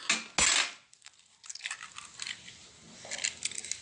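An egg knocked twice against the rim of a clay mixing bowl to crack it, two sharp knocks close together, followed by faint rustling as the shell is pulled apart over the flour.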